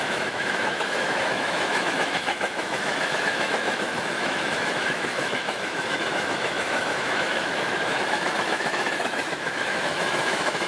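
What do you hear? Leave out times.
Freight train of railway tank cars rolling past close by, wheels clattering steadily over the rails. A steady high whine runs under the clatter throughout.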